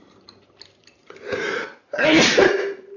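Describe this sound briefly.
A man sneezing, his nose stung by ghost pepper cola he has just drunk.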